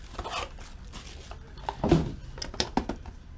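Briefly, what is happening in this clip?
Plastic shrink wrap being torn open and peeled off a trading-card box, in irregular crinkling rips and rustles, with the cardboard box rubbing in the hands.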